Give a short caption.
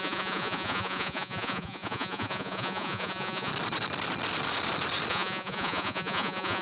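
Hand bells ringing rapidly without pause in a loud, unbroken din of ritual percussion, with the sound of a pressing crowd underneath.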